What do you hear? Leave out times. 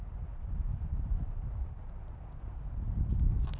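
Wind rumbling and buffeting on a hand-held microphone, with handling noise and footsteps as the camera is carried around a parked car.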